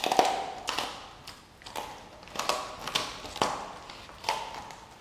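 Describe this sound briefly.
A Doberman eating a whole raw turkey off a tile floor: irregular crunching, tearing and tapping as it chews on the carcass.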